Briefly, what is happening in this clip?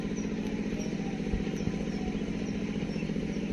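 An engine running steadily at a constant speed, a low, even hum that does not change.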